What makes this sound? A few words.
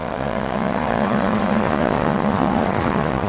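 truck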